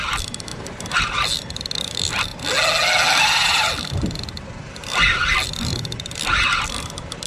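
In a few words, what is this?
fishing reel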